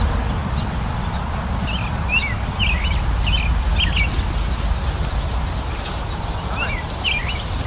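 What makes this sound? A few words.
bird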